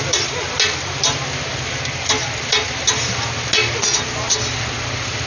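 Egg-coated shami patties sizzling on a flat iron griddle, with a metal spatula clicking and scraping against the hot plate about ten times, the sharpest strike a little before three and a half seconds in. A low steady hum runs underneath.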